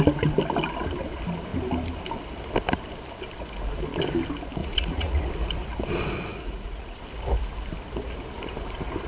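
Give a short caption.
Underwater sound heard through a camera housing.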